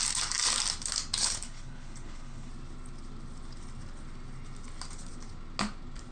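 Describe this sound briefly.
Hockey card packs being opened and handled: wrappers crinkling and tearing.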